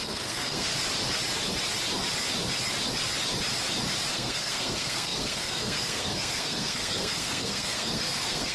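Bosch-Hesser sugar packing machine running at speed: a steady, fast mechanical clatter of its carton-forming stations under a continuous high hiss.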